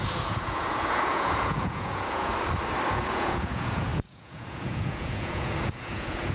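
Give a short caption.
Strong wind blowing across the camcorder microphone, over surf breaking on a rocky shore.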